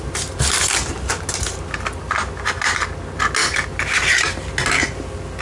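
Hard plastic minidisc case being handled and opened and a Denon 74-minute minidisc slid out of it: a string of irregular small plastic clicks and rustles.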